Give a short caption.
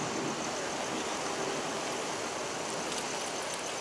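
Steady hiss and rumble of traffic and idling vehicles.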